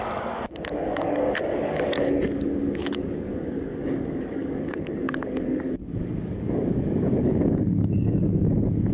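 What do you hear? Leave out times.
Motorcycle engine running while riding, together with wind and road noise.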